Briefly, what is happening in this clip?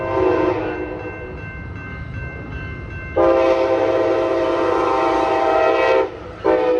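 A BNSF freight locomotive's air horn sounds loud as it passes.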